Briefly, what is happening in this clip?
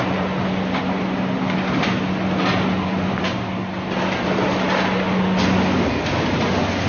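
GREEFA GeoSort tomato grading line running: a steady machine hum from the conveyors, with frequent knocks and clatter of plastic crates and tomatoes.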